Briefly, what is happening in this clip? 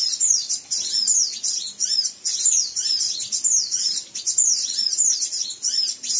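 High-pitched bird chirping.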